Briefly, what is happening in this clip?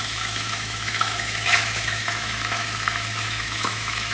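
Diced raw chicken frying in hot coconut oil in a pan.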